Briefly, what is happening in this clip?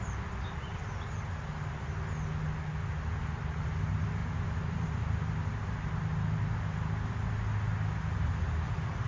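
Honey bees humming over an open hive, a steady drone that swells and shifts in pitch.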